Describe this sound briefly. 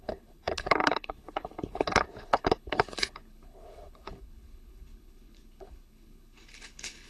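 GAN 11 M Pro magnetic 3x3 speedcube being turned very fast.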